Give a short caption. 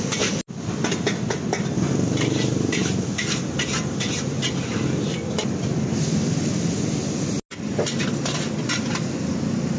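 A metal ladle and spatula scraping and clanking against a steel wok as rice noodles are stir-fried over a gas flame, the noodles sizzling. The clatter runs in quick, uneven strokes and breaks off for an instant a few times.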